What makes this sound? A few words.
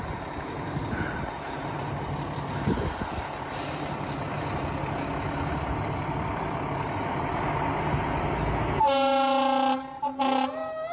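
fire truck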